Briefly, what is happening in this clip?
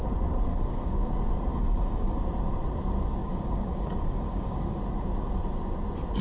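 Steady low rumble of a car's engine and tyres heard from inside the cabin while driving in town traffic.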